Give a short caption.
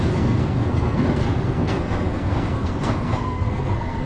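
London Underground Victoria line train heard from inside the carriage, running through the tunnel with a loud steady rumble of wheels and motors.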